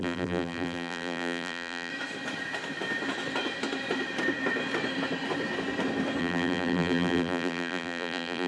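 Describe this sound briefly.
Coal cars of a long freight train rolling past: steel wheels rumbling and clacking on the rail, with a thin steady high wheel squeal over the top.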